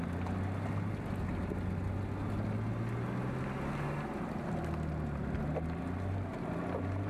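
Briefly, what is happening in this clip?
Off-road 4x4 engine running under load through deep mud, its revs rising and falling repeatedly.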